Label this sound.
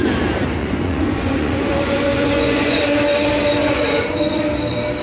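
passenger train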